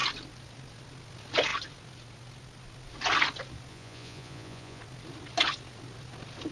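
Razor strokes on oiled stubble: faint short scraping sounds, one about every one and a half to two seconds.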